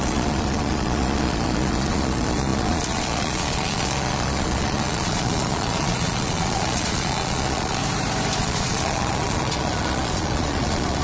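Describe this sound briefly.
Wood chipper shredding kikar (acacia) branches as they are fed into its chute: a continuous, even noise of wood being chipped over a steady low hum from the machine's drive.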